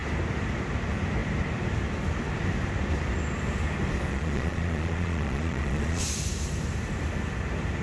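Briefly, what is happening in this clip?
The stainless-steel coaches of a long-distance passenger train rolling past close by.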